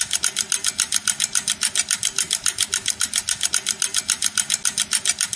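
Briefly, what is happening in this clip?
Pocket watch ticking steadily.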